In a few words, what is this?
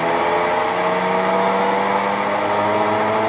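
engine sound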